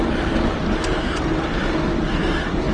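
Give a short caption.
Riding a bicycle: tyres rolling with a steady hum and scattered light ticks and rattles.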